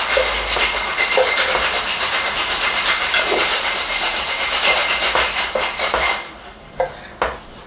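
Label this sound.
kitchen knife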